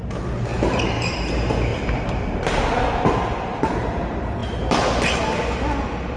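Badminton rackets striking a shuttlecock in a fast rally, five sharp smacks about a second apart, echoing in a large hall, with a few short squeaks.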